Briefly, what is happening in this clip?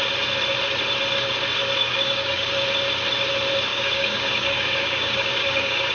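Benchmaster milling machine running, its spindle turning a half-inch Forstner bit that cuts into a wooden rifle stock: a steady mechanical whine.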